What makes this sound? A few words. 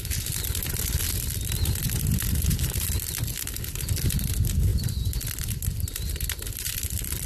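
fire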